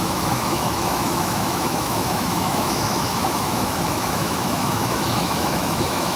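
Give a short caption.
Steady rushing of a mountain stream running over rocks, with now and then a light crinkle of plastic wrap being pulled off a metal grill grate.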